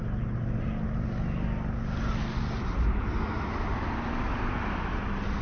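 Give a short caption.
Steady low hum of a distant engine over a soft, even wash of wind and water noise.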